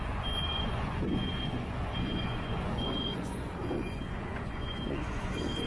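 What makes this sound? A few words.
reversing alarm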